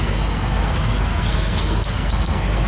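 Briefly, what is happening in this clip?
Outdoor ambience: a steady low rumble and hiss.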